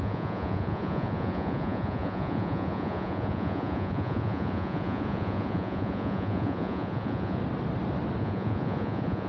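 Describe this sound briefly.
Flash-flood debris flow, a torrent of muddy water and rock pouring down a gully, giving a steady deep rushing rumble.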